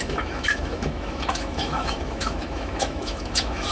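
Close-miked eating sounds of people chewing crispy pata (deep-fried pork knuckle) and rice: irregular small mouth clicks and lip smacks, a few a second.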